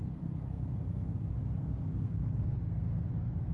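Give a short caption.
Several Mazda RX-7 FD3S cars with twin-rotor rotary engines rolling slowly past at low revs, their exhausts making a steady low running sound.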